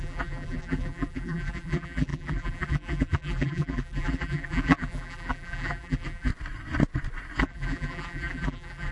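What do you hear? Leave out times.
Rumbling, rubbing handling noise from a GoPro in its housing strapped to a walking dog's harness, with frequent small knocks as the dog moves.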